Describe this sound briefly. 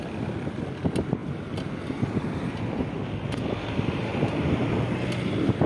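Street traffic at night: a steady rumble of car engines and tyres on the road.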